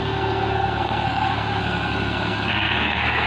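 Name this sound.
tractor engine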